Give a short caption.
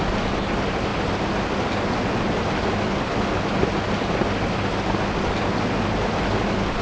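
Steady rain falling, with a few sharp clicks and knocks over it.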